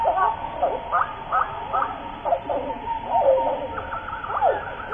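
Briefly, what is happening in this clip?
Many overlapping animal calls: short chirps and whistles that slide up and down, over a steady high tone.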